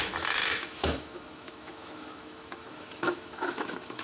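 Clear plastic display case being handled and turned over: a rustling scrape in the first second, then a sharp knock about a second in and another a little past three seconds.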